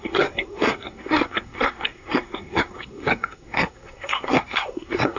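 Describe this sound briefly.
Crisp, close-miked crunching and chewing of raw cucumber slices.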